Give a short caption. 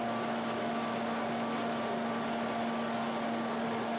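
DeVlieg 4B-96 CNC jig mill running.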